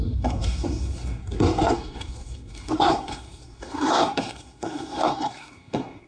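A steel spoon scraping and stirring thick sesame-and-jaggery gajak mixture in a steel kadhai: a series of short scrapes about a second apart.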